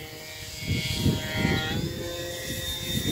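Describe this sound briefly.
A small RC plane's 2205-size brushless electric motor whines in flight.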